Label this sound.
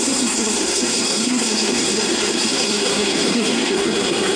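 metal lathe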